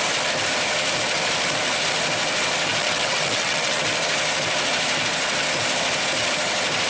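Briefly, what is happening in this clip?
Steady din of a tin-sand separating plant at work: electric motors and spring-mounted separating machines running, with a few steady hum tones and slurry water flowing through the noise.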